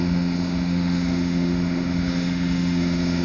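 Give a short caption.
Landini 9880 tractor's diesel engine running hard at a steady high pitch under full load, dragging a weight-transfer sled in a pulling run.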